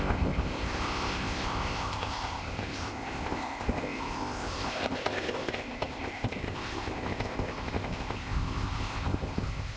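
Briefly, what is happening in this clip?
Santa Cruz Bronson carbon mountain bike descending a dirt and rock trail at speed: steady wind rush on the microphone over tyre noise, with occasional knocks and rattles from the bike.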